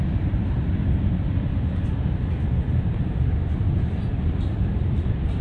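Steady low cabin noise of a jet airliner in flight, an even rush with no breaks.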